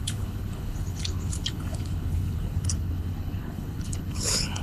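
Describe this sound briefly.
People eating at a shared meal: chewing, with scattered light clicks of spoons against a metal tray over a steady low hum.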